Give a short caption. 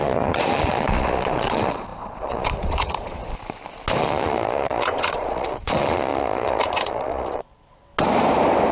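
Hunting rifle shots fired one after another, many in all, each a sharp crack with a long echoing tail, in groups broken by sudden short silences.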